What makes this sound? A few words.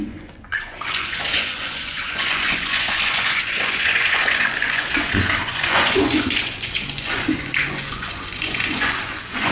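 water tap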